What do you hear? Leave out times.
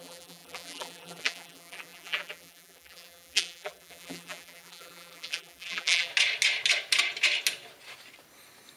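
Bursts of rapid metallic clicking and rasping as fasteners are worked on the steel frame of a Husky 5000-watt portable generator during assembly, in several runs of quick clicks with short pauses between.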